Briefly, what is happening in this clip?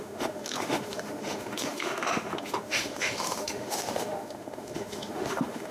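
Close-up eating sounds: bites, chewing and wet mouth clicks as people eat steamed kabocha squash with smoked duck, in quick irregular clicks throughout. A faint steady hum sits underneath.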